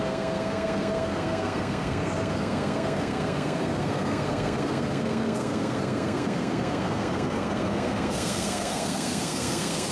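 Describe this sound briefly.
CP Series 2600 electric locomotive and its carriages rolling slowly into the platform, a steady rumble with faint high tones drifting in pitch.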